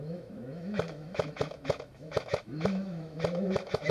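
Airsoft guns firing irregular single shots and short pairs: a dozen or so sharp cracks starting about a second in. Under them a motorcycle engine drones, its pitch slowly rising and falling as dirt bikes ride the nearby motocross track.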